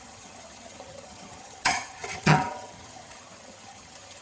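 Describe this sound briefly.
Vijayalakshmi tabletop wet grinder running, its stone rollers churning rice and urad dal into thick dosa batter with a steady swishing hiss.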